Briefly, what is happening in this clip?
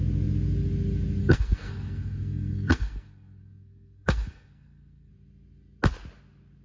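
Five shots from a Glock 42 pistol in .380 ACP.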